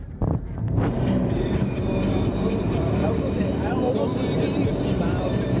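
Steady road and engine noise inside a car moving at highway speed, heaviest in the low rumble. It opens with a couple of brief knocks before the noise settles in at full level about a second in.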